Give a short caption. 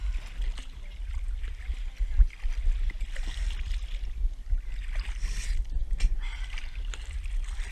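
Water splashing and sloshing in surges as a person wades through lake water, over a steady low rumble.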